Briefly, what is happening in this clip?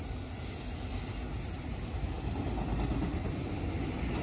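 A train rolling past on the rails: a loud, steady rumble of wheels and cars on the track.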